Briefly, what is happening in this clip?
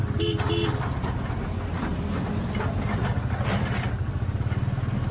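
Motorcycle engine running steadily at low speed on a rough dirt road.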